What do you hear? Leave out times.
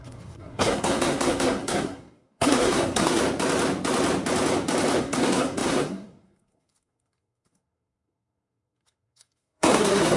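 POF CW39 rifle firing on full auto.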